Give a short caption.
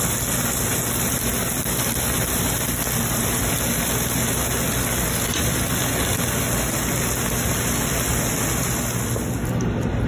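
Chicken hearts in tomato sauce sizzling and simmering in a metal pot, a steady hiss. A few light knocks come from a wooden spoon stirring the pot.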